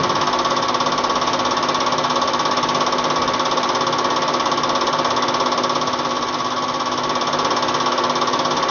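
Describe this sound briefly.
Cine film projector running: a steady mechanical whirr and fine clatter with a constant hum.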